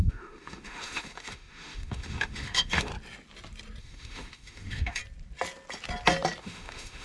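Shovel blade scraping and clinking against rocky soil, stones and roots during hand digging: a string of irregular scrapes with sharp metallic clinks, the loudest a little after six seconds in.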